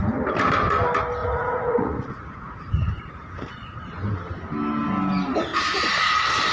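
Cattle mooing, with one low, drawn-out call about four and a half seconds in. Loud noisy bursts come near the start, and a steady hissing rush fills the last second or two.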